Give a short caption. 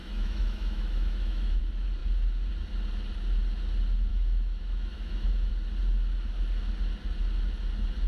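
John Deere 7930 tractor driving, its engine running steadily, with heavy low wind rumble on a microphone mounted on the tractor's bonnet.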